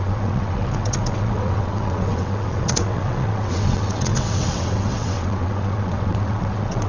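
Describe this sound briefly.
Computer keyboard and mouse clicking in short scattered bursts as AutoCAD commands are entered, over a steady low hum.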